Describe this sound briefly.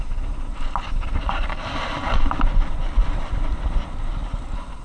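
Handlebar-mounted camera rattling and clattering as its wheeled carrier rolls over a rough path, with a low rumble underneath.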